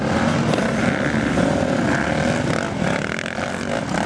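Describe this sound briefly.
Motocross bikes, among them a Honda CRF150 four-stroke single, running around a dirt track, their engines revving up and dropping back again and again, with several bikes heard at once.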